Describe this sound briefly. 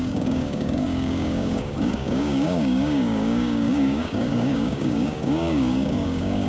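Dirt-bike engine heard on board, revving up and down over and over as the bike rides a rough trail.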